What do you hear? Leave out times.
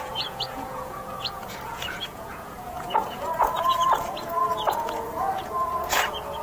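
Chickens: baby chicks peeping continuously in short high chirps over held clucking calls from the adult birds, with sharp clicks now and then.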